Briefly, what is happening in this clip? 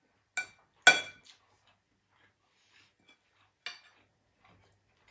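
Metal spoon clinking against a ceramic bowl and plate while scooping food: a handful of sharp clinks.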